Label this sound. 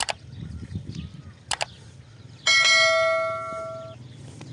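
bell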